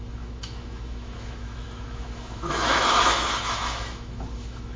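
A person blowing his nose hard into a tissue once, about three seconds in, for a second and a half: his nose is running from the heat of a raw Trinidad scorpion pepper.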